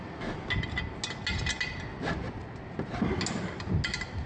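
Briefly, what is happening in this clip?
A run of sharp metallic clicks and clinks as a spanner works the bolts on a turbocharger's compressor housing and the cast housing is handled.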